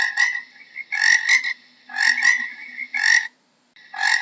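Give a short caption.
Frog croaking.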